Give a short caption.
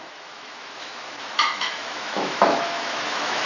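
Tableware being handled on a set dining table: a few sharp clinks and knocks of glasses, plates and bottles.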